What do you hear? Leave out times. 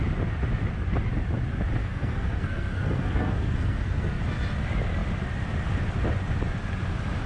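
Motorcycle riding in traffic: a constant low wind rumble on the microphone over the running engine.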